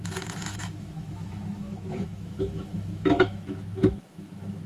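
A stick-welding arc strikes a tack weld on steel angle iron, a brief hiss of about half a second just after the start. Several metallic clinks and knocks follow as the steel angle pieces are shifted on the steel welding table, the loudest in the second half, over a steady low hum.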